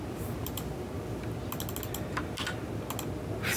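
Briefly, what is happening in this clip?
Sparse clicks and short runs of keystrokes on a computer keyboard.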